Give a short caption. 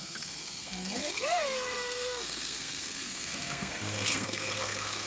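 A new MOEN two-handle bathroom faucet running, its stream of water splashing steadily into the sink basin.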